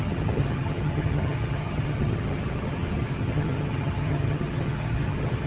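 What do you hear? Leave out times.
A water taxi's engines running with a steady low drone under a constant rush of wind and water.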